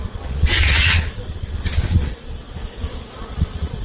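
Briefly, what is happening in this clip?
Honeybees buzzing around open hives.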